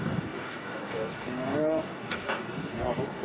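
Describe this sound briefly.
Handling noises of a brass valve fitting being worked by hand and with pliers: low rubbing and scraping with scattered metal clicks.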